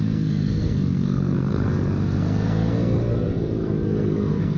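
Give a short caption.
Pit bike's single-cylinder engine ridden hard round a track.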